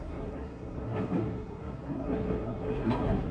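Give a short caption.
Electric commuter train crossing a steel girder railway bridge: the rumble builds.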